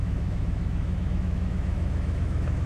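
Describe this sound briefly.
The 1969 Cadillac Fleetwood Brougham's 472 cubic-inch V8 runs at a low, steady idle as the car creeps forward.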